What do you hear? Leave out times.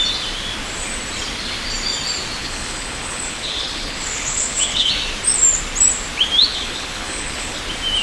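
Small birds chirping and trilling, many short calls in quick succession from several birds, over a steady faint hiss of outdoor background noise.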